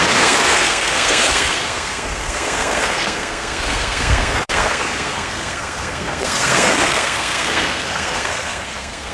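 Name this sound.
sea waves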